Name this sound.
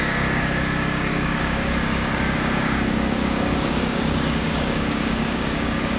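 engine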